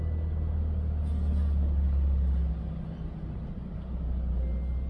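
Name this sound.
vehicle engine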